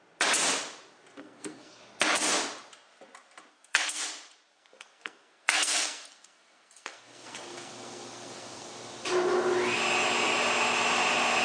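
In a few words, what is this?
nail gun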